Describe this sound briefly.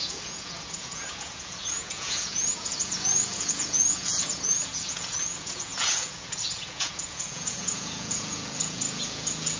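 Many small birds chirping in quick, high-pitched calls and short falling whistles over a steady hiss of light rain.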